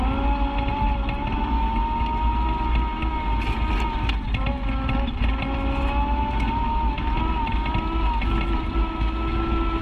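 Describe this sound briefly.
Side-by-side UTV engine running as it drives along a dirt trail, heard from onboard, its pitch rising and falling with the throttle over a steady low rumble.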